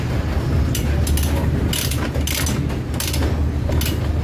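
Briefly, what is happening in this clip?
Sharp, irregularly spaced metal clicks of a socket wrench being worked on a bolt.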